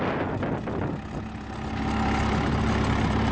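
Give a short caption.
Fordson tractor engine running steadily under load as it pulls a mounted plough through the ground.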